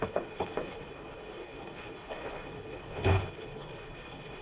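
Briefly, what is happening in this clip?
A spoon knocking and clinking against a glass bowl while scooping out pieces of marinated fish, in scattered short clicks.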